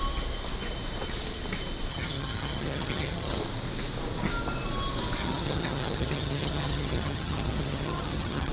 員林車站, Yuanlin City - Walking at the station
From the station platform to walk outside